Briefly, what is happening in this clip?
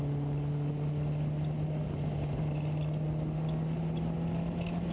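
Engine of a vintage British race car heard onboard from the open cockpit, pulling hard with the revs climbing.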